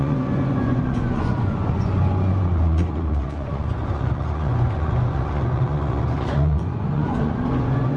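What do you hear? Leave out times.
Detroit Diesel 6V92TA two-stroke V6 of a 1990 Orion I transit bus, heard from inside the bus. It runs steadily under way.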